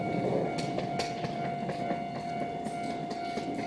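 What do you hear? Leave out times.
Electric commuter train running away along the track, a steady rumble with wheels clicking over rail joints and a constant high whine, easing off slightly.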